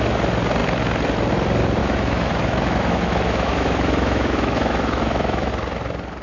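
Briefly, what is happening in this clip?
Eurocopter EC130 (Airbus H130) helicopter running, a steady rotor chop under a thin high whine.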